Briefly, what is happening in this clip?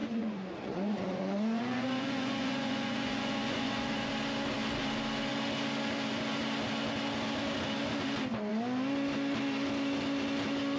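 Drift car's engine heard from inside the cabin on a track run.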